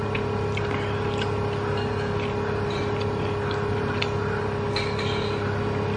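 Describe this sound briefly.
A person eating rice and chili tempeh orek by hand: quiet chewing with scattered small clicks, over a steady hum.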